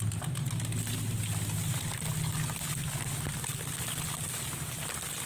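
Foamy water fizzing with fine crackles as the bubbles pop, over a low steady hum that weakens after a sharp click about three seconds in. Near the end, wet sand-and-cement mud crumbles from a hand into the water.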